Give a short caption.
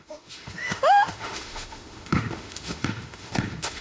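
Basketball dribbled on a hard outdoor sport court surface, the bounces coming at uneven intervals.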